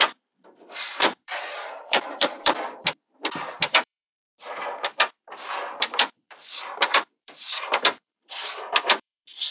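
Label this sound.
magnetic balls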